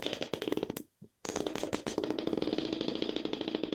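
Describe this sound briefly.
A string of farts one after another.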